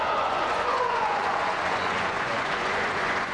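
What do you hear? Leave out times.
A gymnasium crowd applauding, starting suddenly and holding steady: applause for a scoring strike in a kendo bout.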